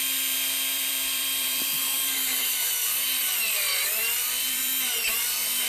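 Small brushed DC motor from a children's electric ride-on car, rated 12,000 rpm at up to 9 V, running with a steady whine on 9 V. From about two and a half seconds in its pitch dips and recovers several times as fingers grip the shaft and slow it. It runs properly, though not very powerful.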